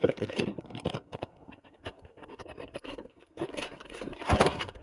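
Irregular footsteps and scuffing on a paved cave trail, mixed with rustling from the handheld camera; the loudest thump comes about four and a half seconds in.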